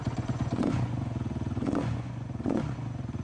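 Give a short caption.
SWM SM 500 R supermoto's single-cylinder four-stroke engine idling through its exhaust.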